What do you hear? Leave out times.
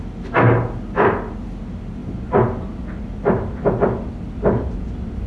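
Pool balls knocking and clacking against each other, a dozen or so sharp knocks, some in quick clusters, as the balls are gathered and set into the rack.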